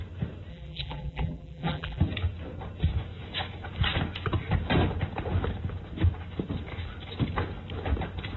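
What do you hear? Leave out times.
Kittens' paws pattering and scuffling on a floor mat as they play and wrestle: faint, irregular soft taps.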